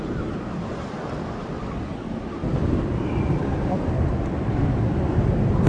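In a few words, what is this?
wind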